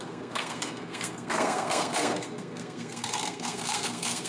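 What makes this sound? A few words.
coins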